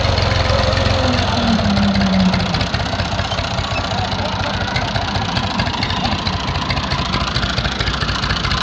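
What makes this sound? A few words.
tractor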